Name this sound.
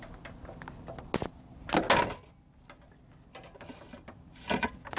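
handling noise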